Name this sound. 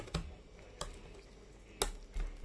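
cutlery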